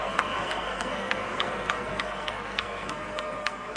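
Scattered hand claps over a steady noisy background, fading slowly.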